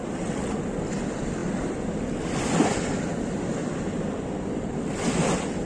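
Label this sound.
river waves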